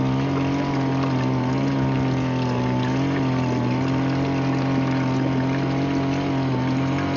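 Loud, steady engine drone, a low hum that holds its pitch with a slight waver, over water trickling into a garden pond.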